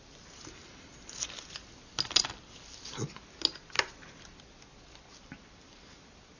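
Steel tweezers and small watch parts clicking and clinking as the retaining ring is worked free and the Omega caliber 600 movement is taken out of its case: a few sharp little metal clicks between about one and a half and four seconds in, the sharpest about two and a half seconds in.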